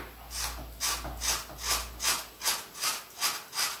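Colouring pen scratching across a cardboard toilet roll tube in quick back-and-forth zigzag strokes, about three a second.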